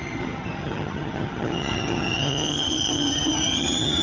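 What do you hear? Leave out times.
JR Freight EF210 electric locomotive moving slowly over station trackwork during shunting, its wheels rumbling on the rails.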